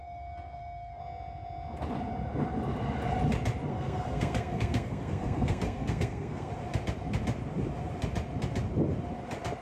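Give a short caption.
A Sotetsu 11000 series electric train passes over a level crossing.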